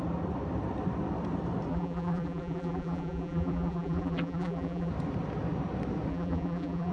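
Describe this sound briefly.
Steady in-flight cabin noise of an airliner: the low, even drone of the engines and rushing air, with a few faint clicks scattered through it.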